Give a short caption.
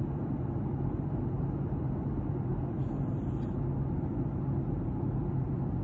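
Airliner cabin noise in cruise flight: the steady, deep, unbroken sound of the jet engines and the air rushing past the fuselage, heard from inside the cabin by the window.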